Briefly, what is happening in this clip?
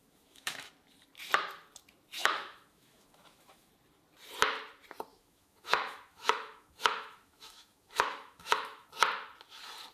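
A chef's knife cuts through roasted beetroot, each stroke ending in a knock on a plastic cutting board.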